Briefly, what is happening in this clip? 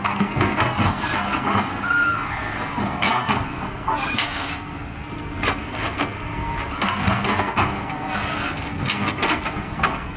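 Excavator at work: its diesel engine runs steadily under repeated knocks and clanks from the bucket and tracks.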